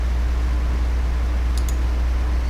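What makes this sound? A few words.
computer mouse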